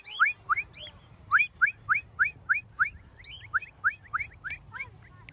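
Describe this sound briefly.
A person whistling to call back free-flying cockatiels.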